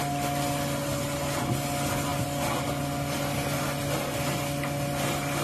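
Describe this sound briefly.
Vac-Tron vacuum excavator running steadily, its suction hose drawing water and mud out of a catch basin: a loud, constant rush with a steady machine hum under it.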